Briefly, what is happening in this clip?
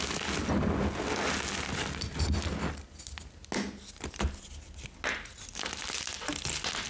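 Blocks of gym chalk being snapped and crushed by hand into loose chalk powder: dense, crisp crunching and crumbling, with a couple of short pauses.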